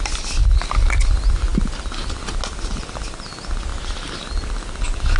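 Camera gear being handled in a backpack: rustling with scattered sharp clicks and soft knocks, and low thumps of handling.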